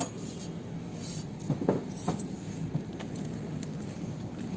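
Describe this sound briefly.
A few sharp metallic clicks and clinks from a hand handling the kick-start lever of a 1980 Binter Merzy KZ200 motorcycle.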